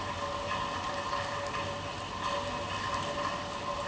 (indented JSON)
{
  "title": "Belfast, Reino Unido - Rain at Kelly's Cellars",
  "date": "2013-11-28 21:44:00",
  "description": "ANother rainy night outside Kelly's cellars on Belfast city centre.",
  "latitude": "54.60",
  "longitude": "-5.93",
  "altitude": "10",
  "timezone": "Europe/London"
}